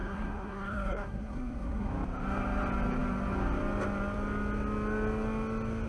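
Miata race car's four-cylinder engine heard from inside the cockpit, pulling in third gear. It eases briefly about a second in, then rises steadily in pitch as the car accelerates.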